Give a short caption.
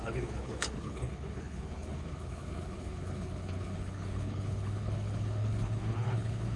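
Car driving on a wet road, heard from inside the cabin: a steady engine and tyre rumble.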